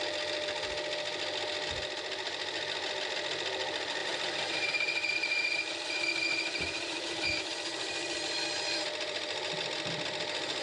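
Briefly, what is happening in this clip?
Titan bandsaw switched on and running steadily, its blade cutting through a length of timber. A high whine comes and goes as the wood is fed into the blade, with a few light knocks.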